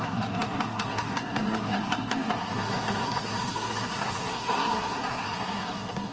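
The Mirage volcano eruption show: a loud, steady low rumble with rapid crackling pops over it as the flames burst from the artificial volcano, easing slightly near the end.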